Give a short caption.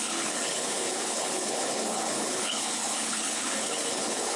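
Milling machine drilling a clearance hole in cold-rolled steel flat stock, heard as a steady hiss with a few faint ticks.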